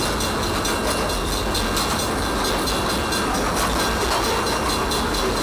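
Union Pacific coal train's open-top hopper cars rolling past, a loud, steady rumble and rattle of steel wheels on the rails.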